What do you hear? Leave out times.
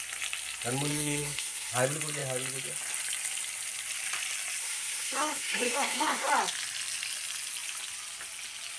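Food frying in hot oil, a steady sizzle throughout, with short stretches of voices talking over it.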